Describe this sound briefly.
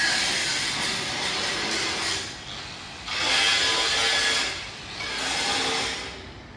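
Angle grinder grinding the steel front of a heavy truck's chassis, its motor whining under the grinding, in three spells.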